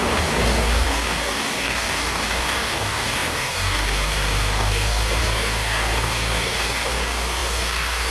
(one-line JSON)
{"title": "Minzu St., Yuli Township - Drainage channel", "date": "2014-10-09 16:32:00", "description": "Traffic Sound, Drainage channel, Water sound\nZoom H2n MS+XY", "latitude": "23.34", "longitude": "121.31", "altitude": "135", "timezone": "Asia/Taipei"}